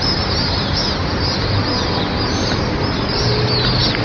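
A flock of small migratory birds chirping together: a dense chorus of many short, high, overlapping chirps over a steady low background hum.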